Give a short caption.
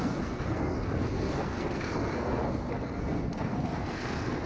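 Strong wind rushing over a head-mounted action camera's microphone while moving at speed behind a kite, a loud, steady buffeting rumble.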